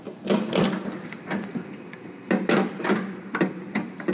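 Golf cart rattling and knocking as it is driven, with irregular sharp clatters over a steady low hum.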